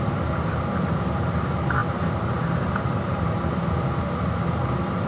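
Steady background hum and hiss of room noise, with a couple of faint ticks about two and three seconds in.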